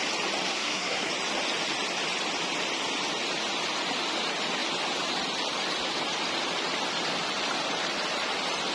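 A shallow, rocky stream rushing steadily.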